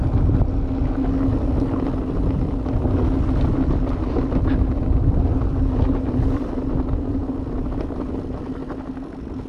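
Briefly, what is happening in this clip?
Electric mountain bike riding a trail: the steady hum of its drive motor over rumble from wind on the microphone and tyres on the ground.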